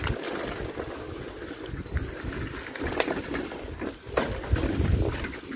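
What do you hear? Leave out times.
Footsteps on a paved path, heard as scattered short clicks.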